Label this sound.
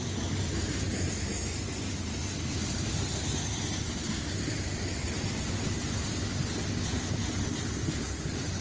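freight train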